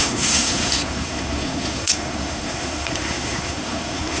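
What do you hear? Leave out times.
Gloved hands handling a rusted, seized cast-iron bench vise: faint rubbing and scraping of metal.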